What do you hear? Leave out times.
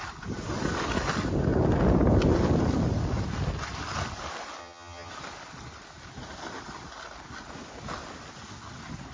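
Skis sliding and scraping over groomed snow.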